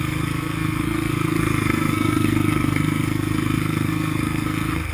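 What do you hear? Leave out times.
Honda XR200 dirt bike's single-cylinder four-stroke engine running as it is ridden along a trail.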